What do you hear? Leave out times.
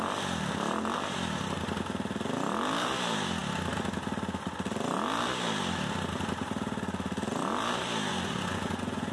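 KTM motocross-derived motorcycle's single-cylinder engine running through an aftermarket Lexx straight-through slip-on exhaust.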